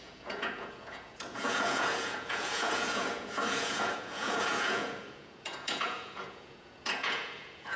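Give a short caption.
Tailstock of a Powermatic 45 wood lathe being slid by hand along the lathe bed and back: several sharp metal clunks.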